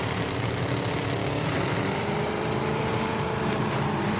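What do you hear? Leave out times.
Several demolition-derby cars with open, unmuffled exhausts running and revving hard at once, their engines rising and falling in pitch as they spin their wheels in mud and ram each other.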